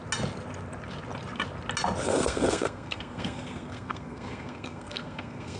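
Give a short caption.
People slurping cold soybean-milk noodles from steel bowls.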